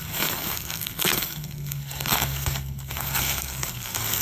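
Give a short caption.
Plastic bubble wrap crinkling and crackling as it is cut open with scissors and pulled apart. The crackles come in an irregular scatter.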